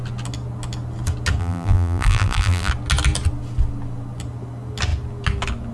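Typing on a computer keyboard: irregular keystrokes in short runs, with the loudest cluster about two seconds in.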